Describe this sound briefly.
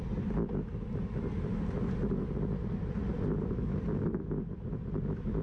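Wind rushing over the microphone of a camera on a road bike racing at about 30 mph, a steady low rumble throughout.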